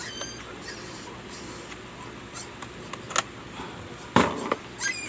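Plastic housing of a Condura handheld vacuum cleaner being pried apart with a tool: a few sharp clicks and knocks, the loudest about two-thirds of the way in, among short high squeaky chirps.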